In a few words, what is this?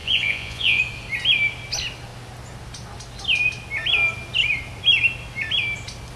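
songbird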